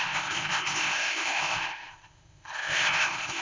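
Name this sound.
bird scarer motor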